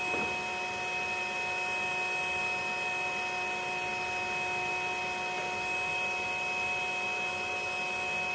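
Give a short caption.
Bee vacuum running steadily: a motor whine with several steady tones over a rush of air.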